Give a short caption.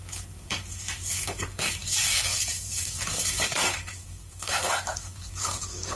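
Hands handling a leather traveler's notebook and its elastic cords: faint scattered rustles and light clicks.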